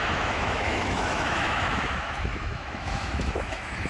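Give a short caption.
Wind buffeting the microphone over a steady low engine rumble and roadside traffic.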